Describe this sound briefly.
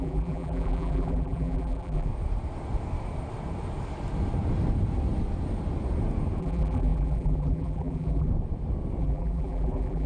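Airport ramp noise: a steady low rumble of jet aircraft engines, with a thin high whine above it.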